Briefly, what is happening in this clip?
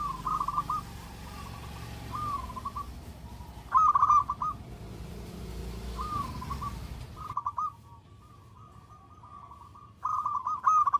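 Zebra dove cooing.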